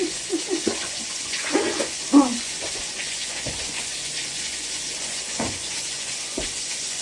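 Sausages sizzling in a frying pan: a steady hiss, with a few light knocks scattered through it.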